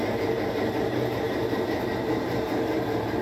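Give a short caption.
Whirlpool 17 kg top-load washing machine in its spin stage, the tub spinning with a steady mechanical hum and rush.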